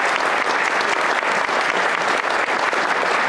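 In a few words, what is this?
applause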